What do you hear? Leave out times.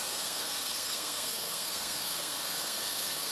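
Eurocopter EC135 P2 helicopter's twin turboshaft engines running on the ground: a steady turbine whine over a strong, high hiss.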